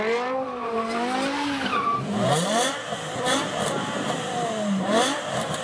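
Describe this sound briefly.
BMW M6 V10 engines, some breathing through Eisenmann race exhausts, accelerating and revving hard in several short clips cut together, the engine pitch climbing and dropping again and again.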